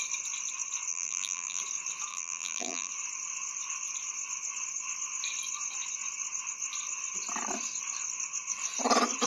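Steady chorus of night insects: shrill trilling at several pitches, pulsing continuously. A few soft knocks come through it, the loudest near the end, as a pet monkey clambers on metal chairs and a wooden door frame.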